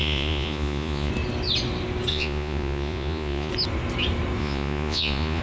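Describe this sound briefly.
Small birds chirping: short, high, falling chirps at irregular intervals, over a steady low rumble.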